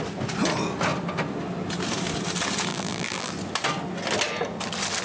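A frozen-bait vending machine dispensing a pack: a sharp knock at the start, then the delivery flap clacking and a plastic bag of frozen sardines crinkling as it is pulled from the bin. A steady low hum runs underneath.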